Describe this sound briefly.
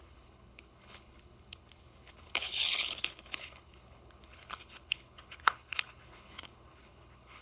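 Hands kneading and stretching stretchy slime: scattered sticky clicks and pops.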